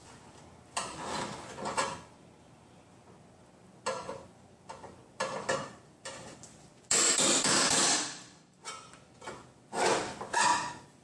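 Hammer blows on a chisel against sheet steel, chiseling a spot-welded radiator support flange loose from the inner fender apron. The strikes come irregularly, the loudest a quick run of four about seven and a half seconds in, then two more near the end.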